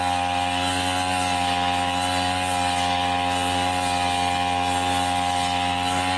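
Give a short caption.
Backpack brush cutter's petrol engine running at high speed while cutting tall, wet grass. Its pitch dips briefly now and then as the cutting head bites into the grass.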